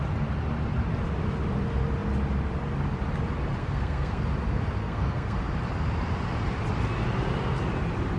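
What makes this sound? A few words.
road traffic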